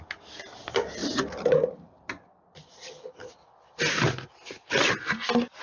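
A rolled flexible solar panel being slid out of its clear plastic carrying tube and set down: irregular rubbing and scraping of plastic against the panel, with a few soft knocks, coming in bursts with a quieter stretch in the middle.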